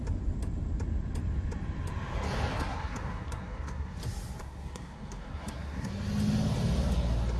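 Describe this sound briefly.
Car cabin noise while driving: a steady low road-and-engine rumble, swelling louder several times as the engine picks up or other traffic goes by.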